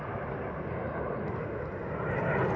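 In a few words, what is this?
jet aircraft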